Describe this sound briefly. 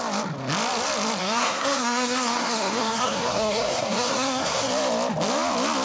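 Hill-climb dirt bike engine revving hard at full throttle, its pitch swinging up and down again and again as the rear wheel spins and grips on the steep slope.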